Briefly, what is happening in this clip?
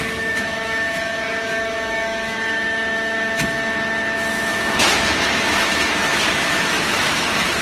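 Horizontal hydraulic cardboard baler running: a steady machine hum with a few steady whining tones.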